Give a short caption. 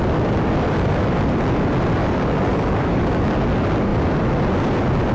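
Honda NC750 motorcycle being ridden along a road: a loud, steady rush of wind and engine noise on the bike-mounted camera's microphone.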